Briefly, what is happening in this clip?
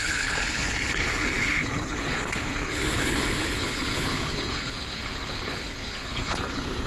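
Steady wind rumble on the microphone.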